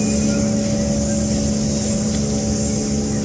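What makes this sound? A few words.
cicadas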